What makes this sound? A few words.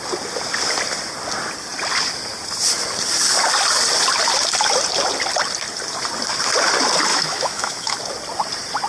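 kayak paddle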